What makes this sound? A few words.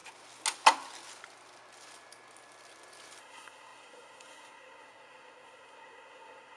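click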